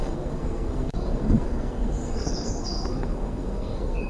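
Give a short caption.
Brown creeper singing.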